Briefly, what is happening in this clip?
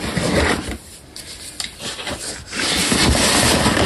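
Zipper of a Tasmanian Tiger Modular Hip Bag 3 being pulled open and its nylon fabric handled, with rustling and scraping as items are taken out, in irregular bursts with short pauses.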